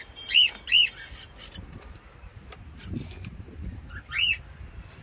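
Cockatiel calling: two short whistled calls, each rising then falling, in quick succession under a second in, and a third similar call about four and a half seconds in, over a low steady background rumble.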